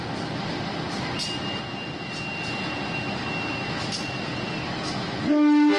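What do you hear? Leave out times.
CC 203-class diesel-electric locomotive standing with its engine running steadily, with scattered clicks.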